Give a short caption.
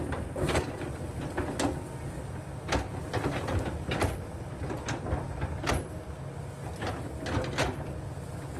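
Kobelco excavator's diesel engine running steadily.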